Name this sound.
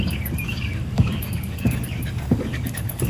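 footsteps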